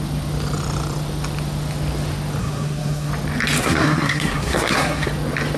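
A cat batting a small plastic toy mouse on a hardwood floor: two short clusters of taps and clatters about four and five seconds in, then a couple of single taps. A steady low hum runs underneath.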